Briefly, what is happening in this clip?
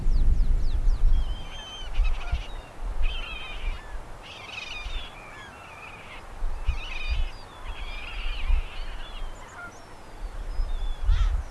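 Geese honking and calling, several at once, over a low wind rumble on the microphone.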